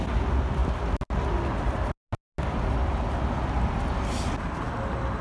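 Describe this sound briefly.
Steady low rumble of a moving vehicle.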